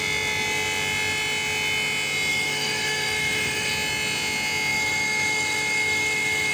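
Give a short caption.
Hydraulic passenger lift's power unit running steadily as the ram pushes the car upward: a constant mechanical whine made of several steady tones.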